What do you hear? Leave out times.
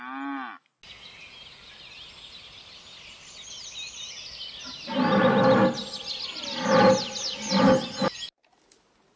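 A run of separate animal calls.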